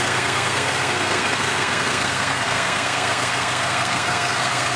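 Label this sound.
motorcycle engine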